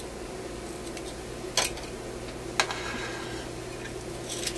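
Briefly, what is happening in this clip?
Small metal hand tools clicking and snipping while working on capacitor leads inside a vacuum-tube radio chassis.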